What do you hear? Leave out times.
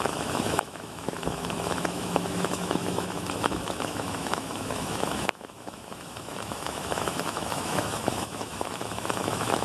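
Hailstorm: hail mixed with rain falling and striking the ground, pavement and brush, a dense steady hiss of many small impacts. It dips in level briefly a few times.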